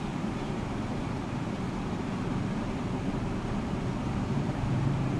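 Steady low background rumble and hiss, growing slightly louder with a low hum near the end.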